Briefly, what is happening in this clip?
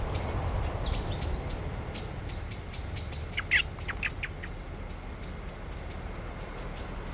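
Steady rain.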